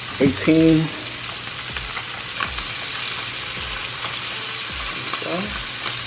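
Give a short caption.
Flounder fillets sizzling in foaming butter in a nonstick skillet: a steady frying hiss with scattered small ticks and pops.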